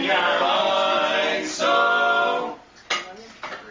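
Barbershop quartet singing a cappella in close harmony, moving through chords and ending on a held final chord that stops about two and a half seconds in. A couple of sharp clicks follow.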